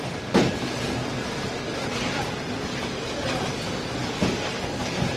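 Food-packaging machinery, a flow-wrapping machine and conveyors, running steadily with scattered clicks and knocks; the loudest knock comes about half a second in, with smaller ones near the end.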